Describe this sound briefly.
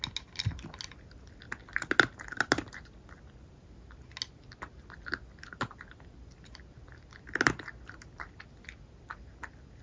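A cat crunching dry kibble from a bowl: faint, irregular crunches and clicks of chewing.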